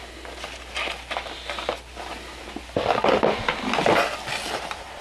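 Plastic bag rustling and crinkling as it is pulled out of a cardboard box: faint crackles at first, then louder rustling from about three seconds in.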